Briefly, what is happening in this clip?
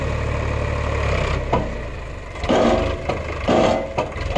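Heavy diesel machinery engine running with a steady low hum.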